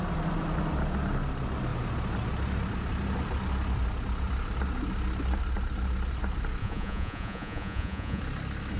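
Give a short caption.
Land Rover Discovery 2 driving on the road, heard from under the rear axle.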